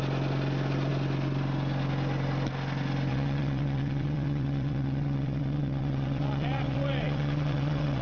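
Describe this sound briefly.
1942 Caterpillar D2 engine running steadily during its pony-engine starting procedure.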